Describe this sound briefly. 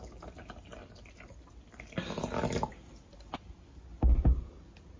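Hot water poured from a kettle into a ceramic mug, a faint trickling and dripping.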